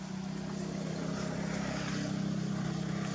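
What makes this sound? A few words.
engine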